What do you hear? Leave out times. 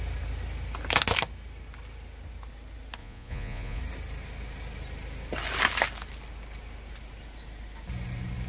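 A car tyre rolling slowly over small plastic objects, crushing them with a few short sharp cracks and snaps, over the low rumble of the car.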